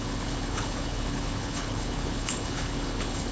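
Small metal shutter parts being handled: a few faint ticks and one sharp click about two seconds in, as the plate of a Synchro-Compur leaf shutter is worked into place. A low steady hum lies under it.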